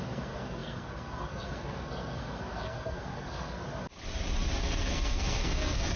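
Outdoor street background noise with faint short high chirps repeating every half second or so. It cuts off abruptly about three and a half seconds in to a much louder, steady low rumble and hiss.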